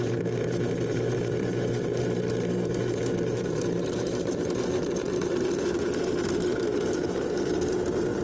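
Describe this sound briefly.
Thermal Dynamics Cutmaster 52 plasma cutter powered up. A few clicks come first.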